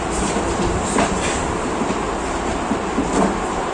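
Light knocks of a laminated particleboard panel being handled and set onto a flat-pack furniture frame, one about a second in and the loudest near the end, over a steady background hum.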